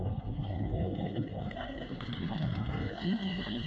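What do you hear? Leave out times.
Scuba regulator exhaust bubbles heard by an underwater camera.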